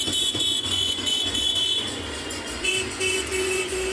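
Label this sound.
car horn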